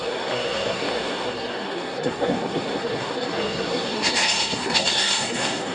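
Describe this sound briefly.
Class 390 Pendolino electric train running slowly into the platform, growing louder as it comes alongside, with a steady whine.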